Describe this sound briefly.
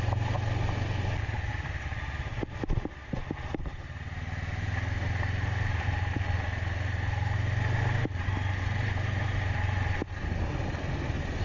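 Honda CB500X's parallel-twin engine running under way, with road and wind noise.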